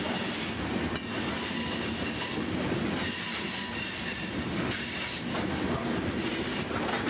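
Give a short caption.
Freight train of tank cars rolling past close by on curved track: steady rumble and clickety-clack of steel wheels over the rails.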